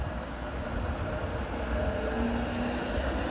Soundscapes > Urban
A tram passing the recorder in a roundabout. The sound of the tram accelerating can be heard. Recorded on a Samsung Galaxy A54 5G. The recording was made during a windy and rainy afternoon in Tampere.